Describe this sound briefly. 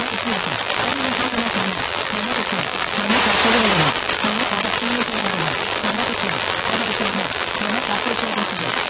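Steady rain on a surface, with a faint layered voice track of spoken affirmations underneath, heard as repeated short falling-pitched syllables too low and blurred to make out.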